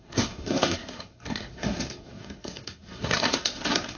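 Yellow printed paper wrapper being torn and peeled off a cardboard box, with irregular crackling, crinkling and tearing.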